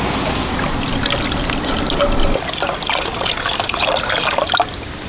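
Water being poured and trickling, with a run of small splashes in the second half, stopping abruptly about four and a half seconds in.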